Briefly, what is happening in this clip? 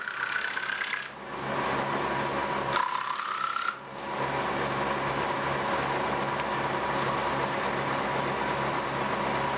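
A 1930s Osbyverken side planer planing the edges of oak barrel staves, a loud steady rasping of wood being cut over a steady machine hum.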